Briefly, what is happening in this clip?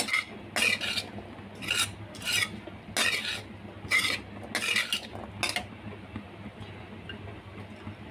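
Metal spatula scraping and stirring black chickpeas around an iron kadhai.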